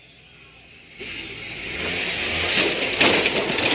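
Off-road vehicle engine running, getting louder from about half a second in, with a growing rush of noise over it.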